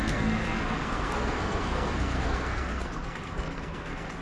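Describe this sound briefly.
Bicycle ride sounds: the rear freewheel hub ticking in a steady ratchet pattern, with creaks and rattles from the bike and tyre-on-asphalt noise.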